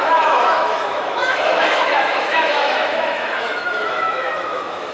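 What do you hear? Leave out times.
Voices shouting across a large echoing sports hall during an amateur boxing bout.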